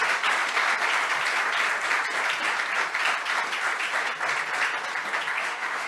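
Audience applauding: many hands clapping in a dense patter, easing off slightly toward the end.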